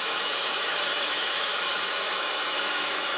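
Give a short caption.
Four-spindle CNC router cutting a wood panel: the spindle and router bit run at a steady, loud pitch over a constant rushing cutting noise.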